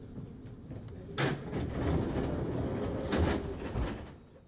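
Wuppertal Schwebebahn MAN GTW 72 suspension railway car: a loud knock about one and a half seconds in and another about two seconds later, over a rattling rumble, then the sound fades out.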